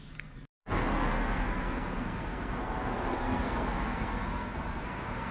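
Steady road traffic noise heard while travelling along a busy city street: an even rush of cars and tyres with a heavy low rumble. It starts abruptly after a brief silence under a second in.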